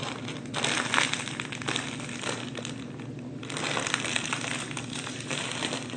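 A clear plastic zip-top bag stuffed with cotton balls crinkling as a hand squeezes and kneads it. The crinkling comes in two spells, with a short lull about two and a half seconds in.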